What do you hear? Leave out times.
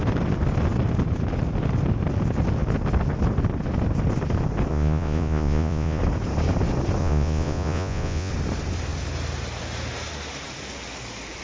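Bass boat running at speed across a lake: heavy wind buffeting the microphone over the rush of water along the hull.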